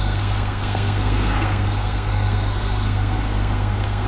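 Steady low electrical hum with a faint hiss: the background of the recording, with no other sound standing out.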